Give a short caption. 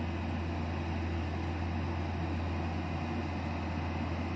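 Hino truck's diesel engine pulling steadily up a steep hill under load, a low steady drone that grows gradually louder as the truck approaches.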